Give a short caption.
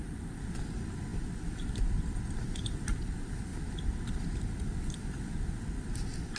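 Footsteps through forest undergrowth: scattered twig snaps and rustling over a low rumble on the microphone.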